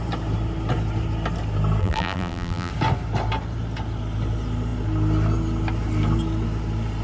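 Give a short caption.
JCB 3DX backhoe loader's diesel engine running steadily under load while the backhoe digs and dumps soil.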